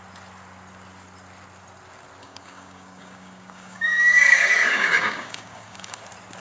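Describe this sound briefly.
Horse's hoofbeats, faint and soft, on arena sand, over a low hum.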